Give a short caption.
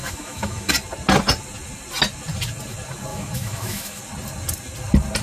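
Kitchen knife chopping mushrooms on a wooden cutting board: runs of sharp knocks.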